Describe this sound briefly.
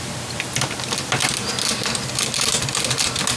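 Small Phillips screwdriver driving the M.2 SSD's single retaining screw back in: a run of light, irregular clicks and ticks as the bit turns in the screw head.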